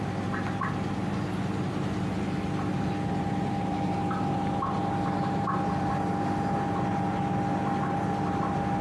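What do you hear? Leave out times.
Aquarium pump humming steadily, with a few short, faint clicks scattered through.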